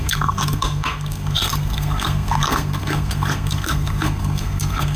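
Crunchy chewing of a frozen-hard cucumber piece: irregular crisp crunches, with two louder bites about a second in.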